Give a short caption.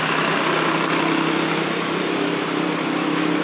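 A steady mechanical hum of an unseen machine running, with an even hiss over it and a few faint scattered clicks.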